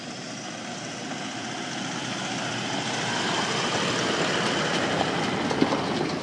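A four-wheel-drive towing a tandem-axle caravan drives slowly past on a sand track: engine and tyre noise swell to their loudest about halfway through, then fade. Two light knocks near the end.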